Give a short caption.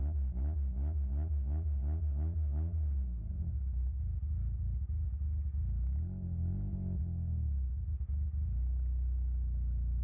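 Exhaust of a Toyota 4A-GE 20-valve 'Silvertop' four-cylinder engine, set up with adjustable cam pulleys, being revved in repeated short rises and falls.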